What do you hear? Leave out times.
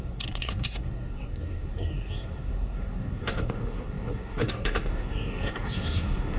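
Sharp metallic clicks and clinks from a hand flaring tool as an air-conditioner copper pipe is clamped in its flare bar and flared.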